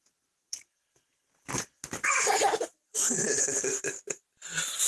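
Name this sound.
child laughter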